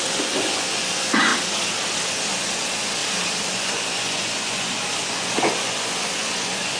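Steady hiss with two short knocks on the tile floor, a sharper one about one and a half seconds in and a fainter one about five and a half seconds in, with no squeak from the rubber chicken and no bark.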